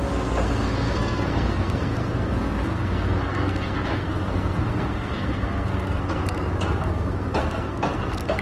Maribor, Slovenia - one square meter: urban noise along the riverbank
construction noise and the rumble of traffic on a nearby bridge, along with the lapping riverwater, crickets, and an occasional swan, recorded from the ruins of a staircase down to the water from what is now a parking lot.. all recordings on this spot were made within a few square meters' radius.